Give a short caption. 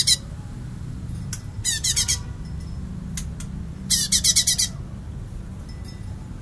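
Blue-winged leafbird (cungkok) singing.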